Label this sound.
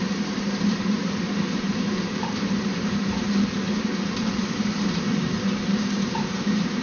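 water tap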